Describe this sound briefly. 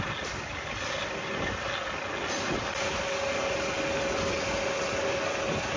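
Large twist drill on a drill press boring into a solid steel billet: a continuous metal-cutting noise with a steady squeal and scattered clicks of chips.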